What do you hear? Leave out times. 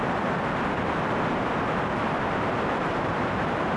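Heavy rain falling steadily, a dense even hiss.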